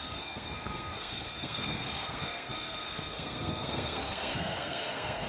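F-35C's F135 turbofan running at taxi power: a steady jet whine made of several high tones over a rushing noise, rising a little in pitch about four seconds in.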